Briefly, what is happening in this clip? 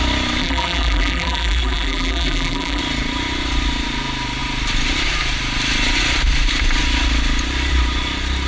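A vehicle's engine running steadily while driving over a rough gravel track, with rumble from the road surface.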